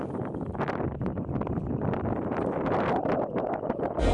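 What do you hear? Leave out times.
Wind buffeting the camera microphone, with rustling footsteps through dry field grass.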